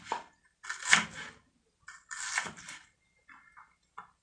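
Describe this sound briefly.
Kitchen knife slicing shallots on a wooden cutting board.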